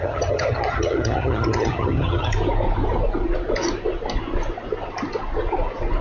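Irregular light clicks and taps of a stylus on a pen tablet while handwriting is written, over a low steady hum.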